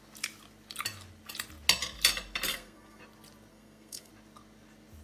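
A knife and fork clink and scrape on a plate while cutting through a grilled flour-tortilla burrito. The clicks and scrapes come in scattered clusters and are loudest about one and a half to two and a half seconds in, over a steady low hum.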